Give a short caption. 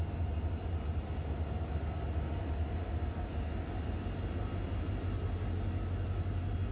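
Diesel locomotives at the head of a freight train passing close by at low speed.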